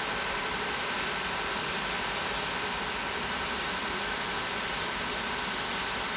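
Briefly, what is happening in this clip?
A steady, unchanging mechanical hum with several fixed tones over an even rushing noise.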